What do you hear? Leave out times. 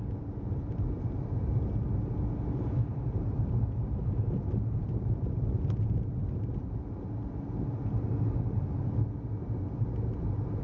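Steady road noise inside a moving car's cabin: engine hum and tyres running on a wet road.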